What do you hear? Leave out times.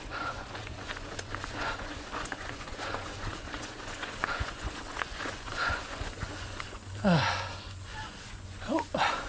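Norco Sight A1 full-suspension mountain bike pedalled along a flat, dusty dirt trail: steady tyre noise on dirt with small clicks and rattles from the bike, and the rider breathing hard.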